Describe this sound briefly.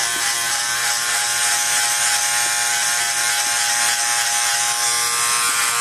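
Philips OneBlade electric trimmer-shaver running with a steady buzz as it is drawn over the face, cutting stubble.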